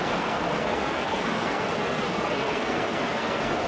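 A shallow mountain stream running over rocks: a steady, even rush of water.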